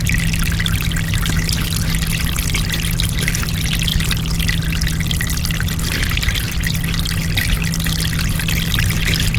Running water of a rivulet (very small brook)on its way to the main stream. Recorded on Zoom H2 in the south of sweden.
running, flowing, river, babbling, gurgling, brook, rivulet, water, creek, stream, trickle